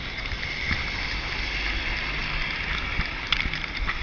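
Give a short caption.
Footsteps crunching and swishing through fresh snow, steady and unbroken, with a light hiss of wind on the microphone.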